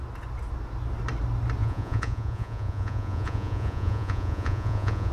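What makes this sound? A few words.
CD changer mechanism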